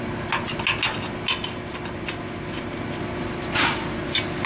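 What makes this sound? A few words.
wrench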